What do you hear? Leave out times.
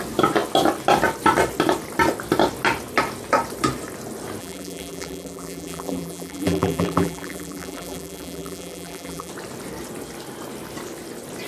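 Wooden spoon knocking and scraping coconut paste off a steel bowl into a steel kadai.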